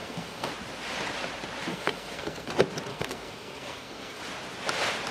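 Plastic wheel-arch liner flap being pushed and pressed into place by hand: plastic scraping and rustling, with a few sharp clicks and knocks, the loudest about two and a half seconds in.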